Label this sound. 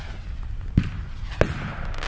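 fireworks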